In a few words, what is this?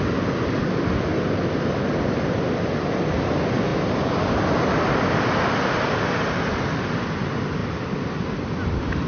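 ocean waves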